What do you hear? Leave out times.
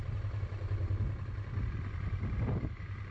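Motorcycle engine running while riding, with wind rushing over the microphone.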